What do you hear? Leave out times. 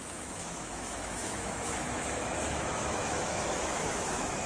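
Articulated electric trolleybus passing close and pulling away, with road traffic.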